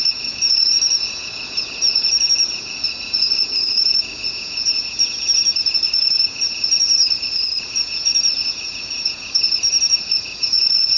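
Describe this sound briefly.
Insects such as crickets trilling in a steady chorus, several high-pitched trills layered at different pitches.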